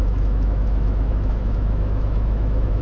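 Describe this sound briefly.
Scania R450 articulated lorry under way, its 13-litre straight-six diesel running steadily over road and tyre noise.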